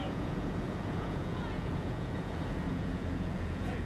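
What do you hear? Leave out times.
Fire engine's diesel engine and pump running steadily and loudly, a constant rumble with a low hum, while firefighters work a charged hose line. Faint voices come through underneath.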